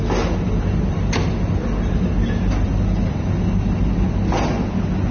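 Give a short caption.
Lavash bakery machinery, a roller dough sheeter feeding a conveyor oven, running with a steady low hum.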